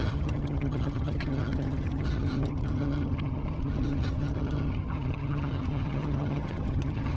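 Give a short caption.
Wind buffeting the camera microphone while an electric mountain bike rolls along a dry dirt singletrack, with a steady hum under it and frequent sharp clicks and rattles from the tyres and bike over the rough trail.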